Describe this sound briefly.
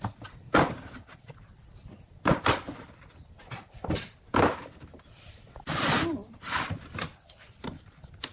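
Irregular sharp knocks and taps of wood and tools being handled.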